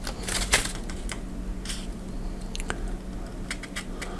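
Pages of a small paper instruction booklet being leafed through by hand: soft, scattered paper flicks and rustles.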